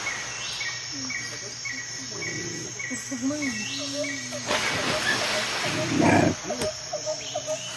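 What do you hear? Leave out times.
Puppies growling at each other as they play-fight, over a background of regularly chirping insects.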